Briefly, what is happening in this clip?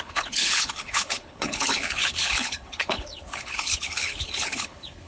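A hand tool scratching along the mortar joints of a brick wall, in runs of quick back-and-forth strokes.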